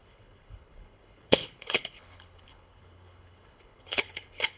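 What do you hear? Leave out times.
G&P M870 airsoft pump-action shotgun being fired.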